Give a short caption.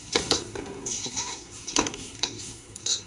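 A spatula stirring and scraping blended onion paste around a pan of hot oil, in irregular strokes, with the paste sizzling as it fries.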